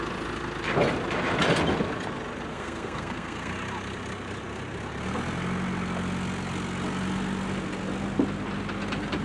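Diesel engine of a yard tractor running as it tows a circus trailer past, with two short clatters about a half and one and a half seconds in. About halfway through, the engine note settles into a steady, slightly higher hum.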